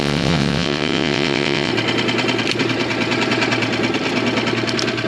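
Fishing reel whirring steadily as the tai-rubber jig sinks and line pays out; the pitch settles a little lower about half a second in.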